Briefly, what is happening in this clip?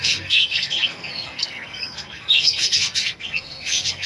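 Many caged birds chirping and calling at once in a dense, unbroken chatter.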